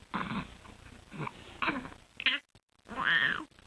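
A three-month-old baby laughing and cooing in short bursts, then one louder squeal that rises and falls in pitch about three seconds in.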